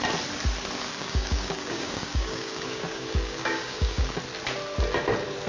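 Kienyeji chicken pieces sizzling in hot oil in a non-stick pan, browning over high heat, while a wooden spoon stirs them and knocks against the pan about once a second.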